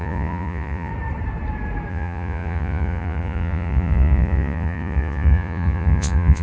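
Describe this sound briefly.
A distant siren wailing.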